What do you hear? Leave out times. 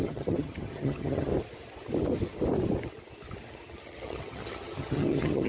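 Wind buffeting a phone's microphone in irregular low gusts, about four of them, over a steady outdoor hiss.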